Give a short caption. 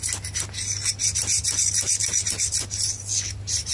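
Steel parts of a Sturmey-Archer AG hub's axle assembly rubbing and clicking as a small part is slid and turned along the axle past the sun gear. The sound comes in three spells of light scraping and ticking.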